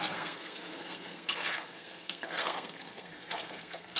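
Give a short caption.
Steel spoon stirring chicken and chopped tomatoes in an aluminium pot, with a steady sizzle of frying underneath and several sharp scrapes and knocks of the spoon against the pot, while the tomatoes cook down soft.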